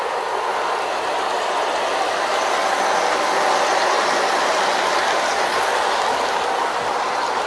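O-scale model train running past on layout track: a steady rolling noise of the locomotives' wheels and motors, growing a little louder as it passes closest about three seconds in, then easing off.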